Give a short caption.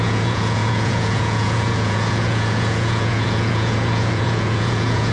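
Farm tractor engine running steadily at a constant speed, with a Kuhn FC 4000 RG mower conditioner hitched behind.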